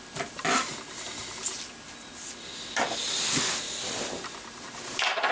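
Small carving tool scraping and cutting pumpkin flesh, with scattered light clicks and knocks, a soft scrape in the middle and a louder scraping clatter near the end.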